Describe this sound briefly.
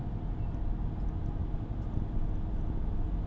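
Steady engine and tyre rumble of a road vehicle driving along, heard from inside it.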